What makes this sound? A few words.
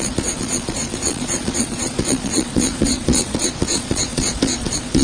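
coloured pencil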